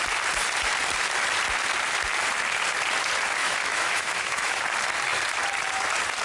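Studio audience applauding, a steady wash of clapping.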